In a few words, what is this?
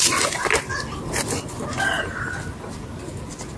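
screwdriver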